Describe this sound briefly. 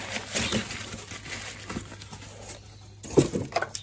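Metal hand tools and copper tubing being handled, with scattered clinks and knocks over a steady low hum.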